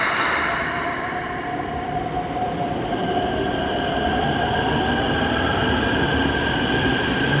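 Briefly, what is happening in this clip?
Electric subway train pulling out of an underground station.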